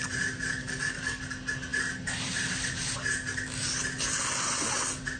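A person slurping instant ramen noodles into the mouth, with one long slurp about three and a half seconds in. A faint steady hum sits underneath.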